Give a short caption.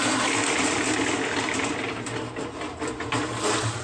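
Small electric cement mixer running, its drum turning on a toothed ring gear and tumbling wet concrete. A steady motor hum sits under the churning, clattering mix.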